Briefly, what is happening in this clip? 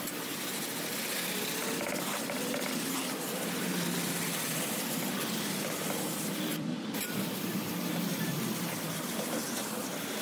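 Garden-hose spray nozzle spraying water onto an AC condenser coil, rinsing out foaming coil cleaner.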